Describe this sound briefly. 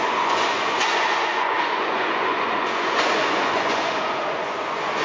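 Combat robots running in an arena: a steady whine of spinning weapons and drive motors, with sharp metal clanks of hits several times.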